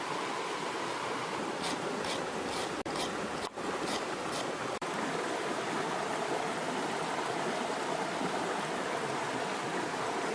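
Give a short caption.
A rocky river flowing steadily over stones.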